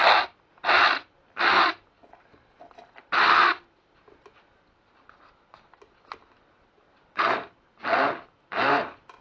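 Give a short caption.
Stick blender pulsed in short bursts, chopping tomatoes and garlic into a thick, chunky sauce.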